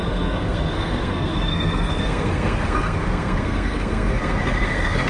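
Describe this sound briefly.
Sewing machine running steadily at speed, stitching fabric, with a continuous rapid mechanical clatter. The machine has just been cleaned and adjusted to quiet it.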